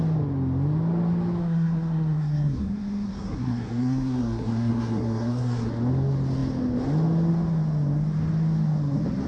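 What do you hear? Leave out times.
Yamaha VX Deluxe personal watercraft engine running hard through the surf.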